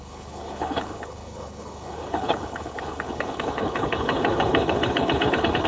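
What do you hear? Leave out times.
A few clicks.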